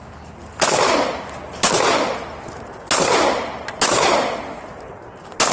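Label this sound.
pistol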